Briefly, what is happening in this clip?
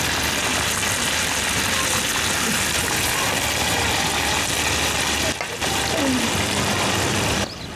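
Masala-coated fish pieces shallow-frying in hot oil with a steady sizzle.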